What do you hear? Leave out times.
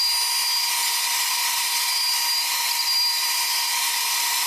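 CNC router spindle running with its bit cutting baltic birch plywood: a steady whine over a loud hiss.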